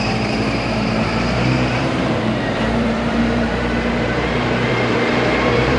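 A vehicle engine running steadily, its pitch and loudness slowly rising.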